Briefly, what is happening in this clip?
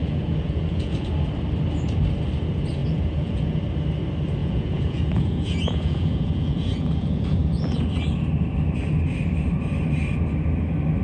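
Class 170 Turbostar diesel multiple unit running at speed, heard from inside the passenger carriage: a steady rumble from the underfloor diesel engine and the wheels on the rails, with a few light clicks and knocks.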